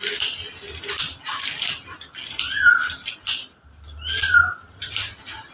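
Kitchen scissors snipping leafy herbs (spring onion and soup celery) into a pot of soup: a dozen or so quick, irregular crisp snips.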